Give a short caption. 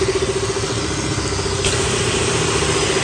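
Italian triplex pressure-washer pump with 20 mm ceramic plungers, belt-driven by an electric motor, running steadily on test. It makes a steady hum with a rapid even pulse over the hiss of water spraying out.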